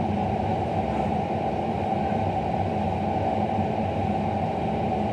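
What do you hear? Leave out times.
Steady background hum and hiss with a few fixed low pitches, unchanging throughout and without any distinct knocks or footfalls.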